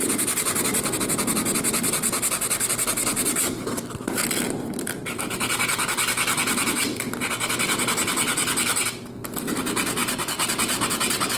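Sandpaper rubbed back and forth in quick strokes over the sawn end of a small wooden dowel pin, sanding it flush: a fast, even scratching in three spells, with brief pauses about three and a half and nine seconds in.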